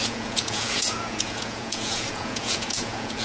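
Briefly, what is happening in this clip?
Vegetable peeler scraping skin off a cucumber in short, irregular strokes, with light metallic clicks against a steel plate, over a low steady hum.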